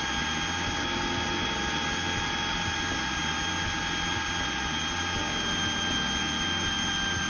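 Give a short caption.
Food processor motor running steadily at full speed with a high, even whine as it blends thick chickpea hummus paste.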